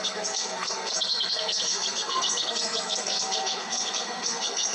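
European goldfinches twittering: a fast, unbroken stream of short, high chirps.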